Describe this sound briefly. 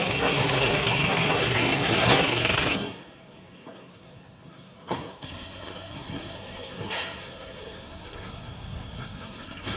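A vehicle engine runs loudly with dogs barking in its kennel crates.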